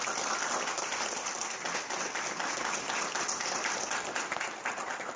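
Audience applauding: many hands clapping in a dense, steady patter, with single claps standing out more near the end.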